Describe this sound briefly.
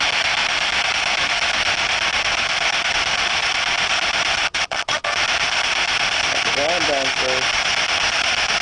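Steady radio static hiss, cut a few times by brief dropouts to silence, with faint fragments of voice showing through now and then.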